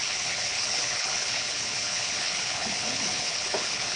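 Sliced chicken and mushrooms sizzling in a nonstick frying pan, a steady hiss, with a light tap near the end.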